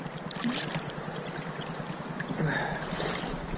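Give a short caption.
Shallow creek water running, with small splashes and clicks as a hand reaches into the water after a hooked brown trout.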